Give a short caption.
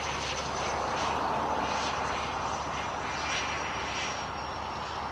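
Cessna 510 Citation Mustang light business jet arriving, its twin turbofans giving a steady rushing roar.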